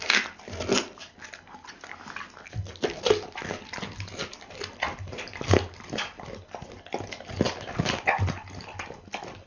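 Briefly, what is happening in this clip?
Pit bull chewing a raw duck neck close to the microphone.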